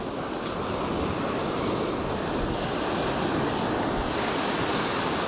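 Small surf waves breaking and washing up a sandy beach, with wind rumbling on the microphone. A single sharp click sounds just after the start.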